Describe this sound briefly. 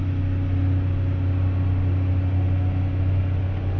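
Excavator's diesel engine running steadily at work: an even, loud drone with a strong low hum and a higher steady tone, shifting faintly in pitch a few times.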